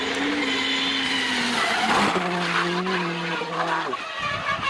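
Rally car at speed, its engine note falling as it brakes hard, then tyres skidding as it slides under braking: the start of a small off-road accident. The skid is loudest about two seconds in. The engine holds a lower note and then cuts out near four seconds.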